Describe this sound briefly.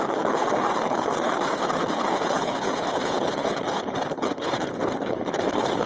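Rigid inflatable speedboat running fast across open water: a steady rush of engine noise, water against the hull and wind over the microphone.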